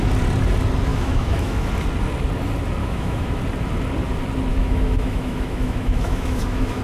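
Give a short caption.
Steady low rumble of wind on the microphone and tyre noise from a bicycle riding along a paved street, with a faint steady hum underneath.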